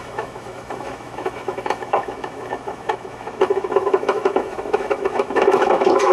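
Torx screwdriver turning a screw out of an oscilloscope's plastic rear case: small scratchy clicks and ticks of the bit working in the screw head, busier from about three and a half seconds in.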